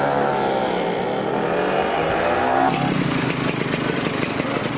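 Two-stroke motor scooter engine revving, its pitch dipping and then climbing again. About three seconds in it gives way to a closer, buzzier engine sound with a rapid pulse.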